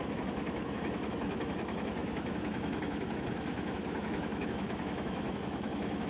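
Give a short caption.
Engine-driven branch chipper running steadily.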